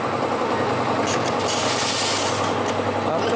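Automatic pouch-packing machine running, a loud, dense, fast mechanical rattle with a short sharper burst every second or two as it works through its fill-and-seal cycle for macaroni pouches.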